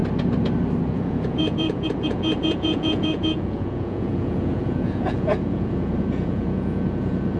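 Truck engine droning steadily inside the cab while driving. About one and a half seconds in, a vehicle horn gives a quick series of about nine short toots lasting two seconds, a horn greeting to a passing acquaintance.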